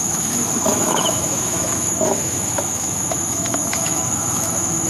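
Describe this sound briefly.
Insects droning in one steady, high-pitched note, with a few faint clicks and short chirps scattered over it.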